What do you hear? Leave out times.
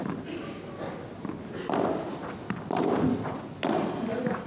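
Padel rally.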